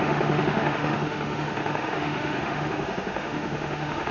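Bell 47G-3 helicopter in flight, its piston engine and two-blade main rotor running steadily as a low hum holding one pitch, with a fast flutter.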